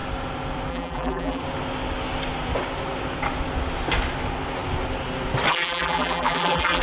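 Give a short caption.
Tracked demolition excavator's engine running steadily.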